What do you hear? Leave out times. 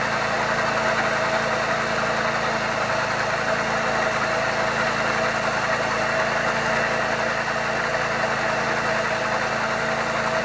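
Baotian Rebel scooter's 72cc GY6 four-stroke single-cylinder engine idling steadily, heard close to the exhaust, while it warms up after a cold start at minus 10 °C.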